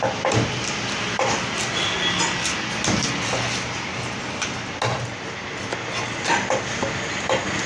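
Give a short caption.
A large fish-cutting knife chopping red snapper into steaks on a wooden block. The blade strikes the wood in irregular sharp knocks, often in quick runs of several, over a steady background noise.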